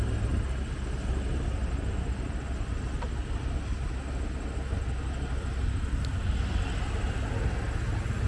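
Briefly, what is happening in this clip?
Outdoor urban ambience: a steady low traffic rumble.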